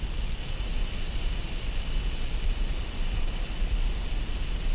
Sound effects > Objects / House appliances
product from Ikea